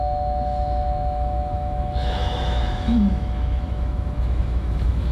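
Two-note doorbell chime, the second note lower, ringing on and fading out about five seconds in, over a steady low rumble.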